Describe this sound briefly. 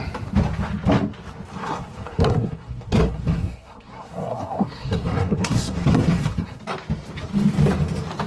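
Wooden kitchen base cabinets being shifted and handled by hand: a run of irregular knocks and bumps of wood.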